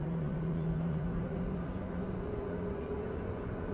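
Jet airliner engines and cabin noise heard from inside the passenger cabin during taxi: a steady rumble with a steady engine hum and a higher whine that creeps up in pitch in the second half.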